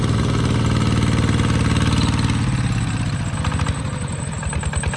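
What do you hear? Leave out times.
Single-cylinder diesel engines of two-wheel walking tractors running with a rapid, knocking chug.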